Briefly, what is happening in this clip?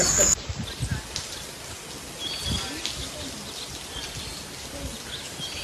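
Outdoor ambience from the field recordings.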